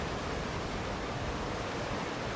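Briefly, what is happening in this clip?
River rapids rushing steadily over rocks: whitewater at a river chute, a constant even roar of water.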